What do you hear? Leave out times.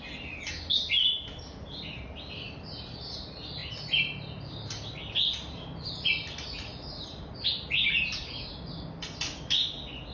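Red-whiskered bulbul singing.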